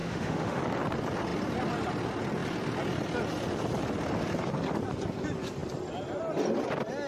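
Tractor running as it drives along a dirt farm track, heard from on board as a steady, even noise, with wind buffeting the microphone.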